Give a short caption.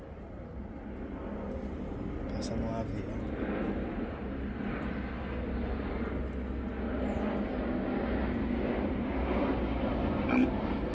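Spirit box radio scanner sweeping through stations: a steady hiss of radio static that slowly grows louder.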